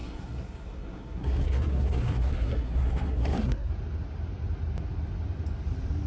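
Double-decker bus heard from inside on the upper deck: a low engine rumble that swells about a second in, with rattles. Near the end, a whine rises in steps and then holds steady as the bus pulls away.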